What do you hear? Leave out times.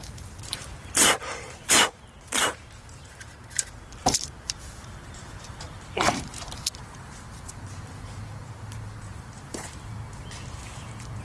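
Irregular footsteps and knocks as a person moves over a concrete walkway and steps littered with broken plastic stadium seats and debris, with a low steady rumble underneath.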